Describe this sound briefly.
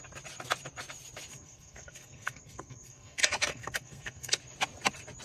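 Scattered clicks, taps and small metallic rattles of pliers working a spring hose clamp and hose on a plastic coolant reservoir.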